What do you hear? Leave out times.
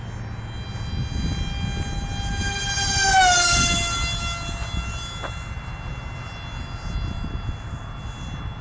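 High-pitched whine of a 4-foot RC flying wing's 700-watt electric motor and propeller at speed. It grows louder as the wing passes close.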